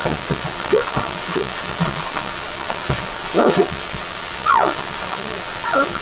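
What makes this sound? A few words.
puppy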